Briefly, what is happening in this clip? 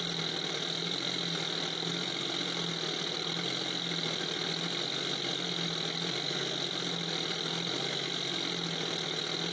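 Tractor engine sound running steadily at idle with an even, repeating low chug. It is a recorded engine sound, not a real engine: the homemade toy has no engine.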